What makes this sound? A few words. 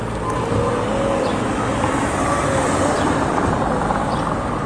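traffic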